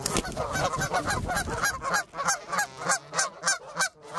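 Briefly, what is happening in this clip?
Canada geese honking and calling close up, several voices overlapping. Many sharp clicks and taps run throughout.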